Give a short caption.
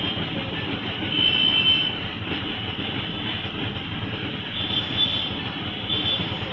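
Auto-rickshaw's small engine idling with a steady, rattling rumble while the vehicle stands still.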